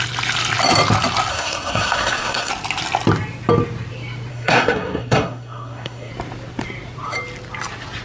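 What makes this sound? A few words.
pouring liquid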